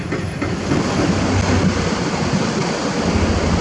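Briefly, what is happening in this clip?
Isuzu Giga self loader truck's diesel engine running as it drives slowly past, with the dump truck on its bed rattling and clanking.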